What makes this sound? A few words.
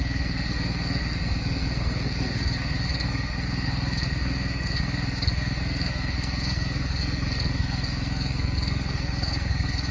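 insect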